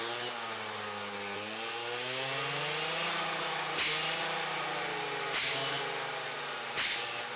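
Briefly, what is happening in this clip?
Gilera scooter engine revved up and down on its stand with the rear wheel spinning free.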